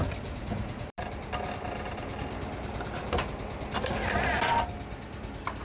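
Handling noise at a compound miter saw: scattered clunks and taps as a small wood block is moved against the saw's metal table and fence, with a cluster of louder knocks about four to five seconds in.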